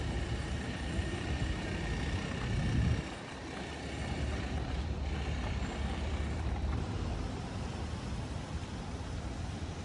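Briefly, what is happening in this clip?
City street traffic on wet pavement: cars and trucks pass with steady engine rumble and tyre hiss.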